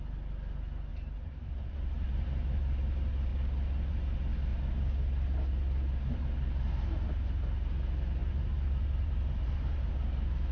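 Outrigger fishing boat's engine running steadily, a loud low rumble that grows louder about one and a half seconds in.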